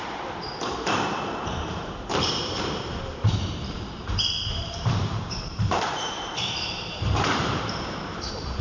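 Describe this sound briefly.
Squash rally.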